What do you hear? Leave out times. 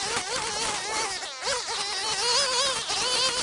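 Black Max 4-cycle gas string trimmer running at high revs while cutting thick weeds and brush, its engine buzz wavering up and down in pitch as the line meets the growth, with a few stretches held at a steady pitch.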